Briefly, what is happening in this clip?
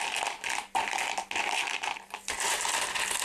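Small stones being loaded into the bottom of a flowerpot as a drainage layer, clattering and rattling against each other and the pot in several rounds with short pauses between.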